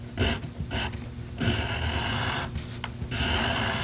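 Drawing tool scratching across paper as a drawing is traced over transfer paper: four strokes, two short ones in the first second, then two longer ones of about a second each.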